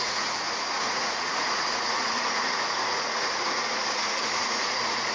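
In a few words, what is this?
train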